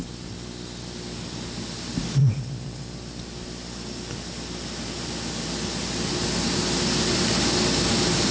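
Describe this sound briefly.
Steady background hiss over a faint low hum.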